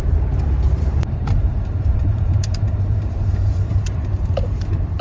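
Toyota Sienna minivan driving, its engine and tyre noise heard from inside the cabin as a steady low rumble, with a few faint clicks.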